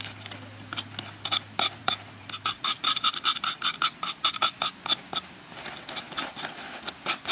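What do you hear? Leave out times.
Large knife sawing through crisp, charred roast chicken skin and bone.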